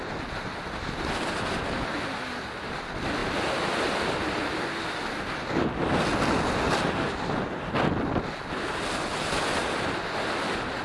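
Wind blowing across the microphone while riding a bicycle into a headwind: a loud, even rush of noise that swells in gusts about five and a half and seven and a half seconds in.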